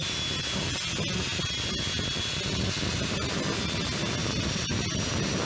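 Angle grinder with an abrasive disc grinding a metal axe head, giving a steady grinding hiss with a faint high whine from the spinning disc.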